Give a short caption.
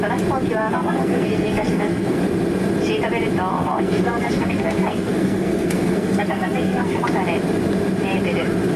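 Inside the cabin of a taxiing Boeing 767-300.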